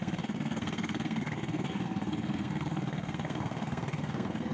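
An engine idling steadily with a fast, even chugging.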